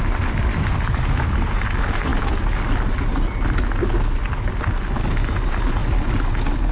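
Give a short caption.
Wind buffeting the microphone of a riding bicycle, with the tyres rolling over a gravel path.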